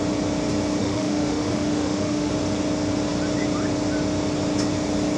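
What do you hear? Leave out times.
Steady interior hum of an MTR Kwun Tong Line M-Train, with a constant low tone from the train's running equipment and ventilation.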